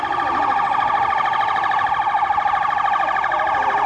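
Police vehicle siren sounding at a steady pitch with a fast warble.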